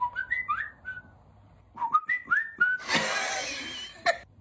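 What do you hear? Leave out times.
A short whistled phrase of three or four gliding notes.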